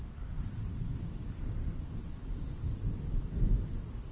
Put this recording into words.
in a hurry, had to escape the rain, which quickly approached while recording, (Sony PCM D50, Primo EM 172)